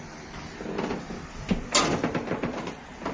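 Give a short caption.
Sharp knocks and clacks from steel tile roofing sheets flexing and being struck under workers' feet, about seven of them at irregular intervals, some in quick pairs, over a low steady rumble.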